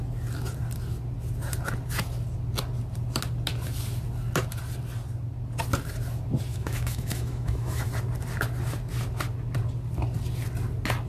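Pages of a handmade paper and chipboard mini album being turned and handled: scattered soft flicks and taps of cardstock, over a low steady hum.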